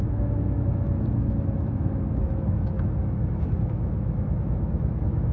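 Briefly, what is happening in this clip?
Semi-truck engine and road noise heard from inside the cab at highway speed: a steady low drone, with faint tones that slowly fall in pitch.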